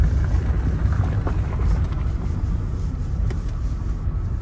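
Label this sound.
traffic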